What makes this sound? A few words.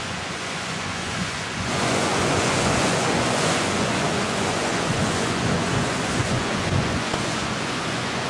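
wind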